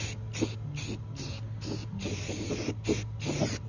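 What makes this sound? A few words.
spray can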